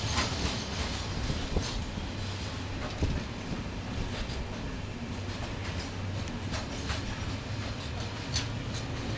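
Ore freight train's covered hopper wagons rolling past close by: a steady rumble with wheels clicking over rail joints every half second to a second.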